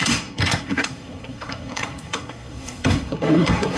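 Hard plastic graded-card slabs clicking and clacking as they are handled and set down, in a run of sharp irregular clicks with a busier cluster about three seconds in.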